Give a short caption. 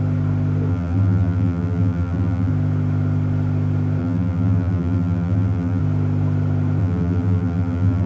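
Steady low electric hum of an aquarium pump motor.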